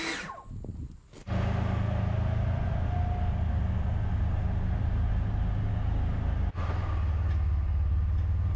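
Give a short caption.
A cordless drill runs briefly, boring into a log.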